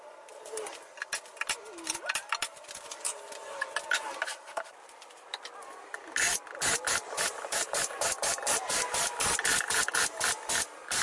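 Cordless drill driving screws into a plywood cabinet panel: a few scattered taps and clicks early, then about halfway in a rapid, even run of clicks at roughly four a second.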